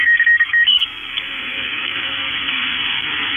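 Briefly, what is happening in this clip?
Shortwave receiver audio from a KiwiSDR tuned in the 40-metre amateur band: a wide band of static hiss with faint Morse code (CW) tones keyed on and off at several different pitches.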